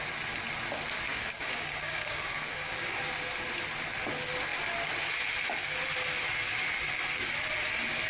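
Fried onions and freshly added tomato purée sizzling in hot oil in a frying pan as a slotted spatula stirs them, with a few light clicks of the spatula on the pan. The sizzle grows louder about five seconds in.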